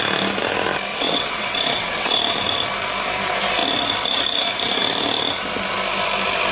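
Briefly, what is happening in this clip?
Electric hand mixer running steadily with a low hum, its beaters churning cake batter in a glass bowl.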